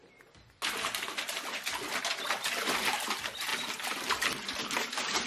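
A dog splashing about in shallow water in a small plastic kids' sandpit used as a pool: busy, irregular sloshing and slapping of water that starts about half a second in and keeps going.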